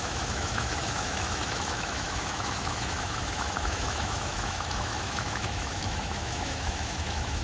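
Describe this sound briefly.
Fish curry gravy simmering and bubbling in a pan as raw tilapia fillets are laid into it.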